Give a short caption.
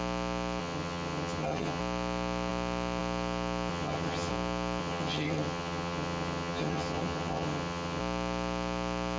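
Steady electrical mains hum with many evenly spaced overtones, picked up by the recording setup.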